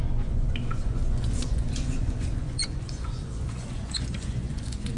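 Dark ambient sound bed: a low, steady rumble slowly fading, with a few faint scattered clicks and small drip-like ticks.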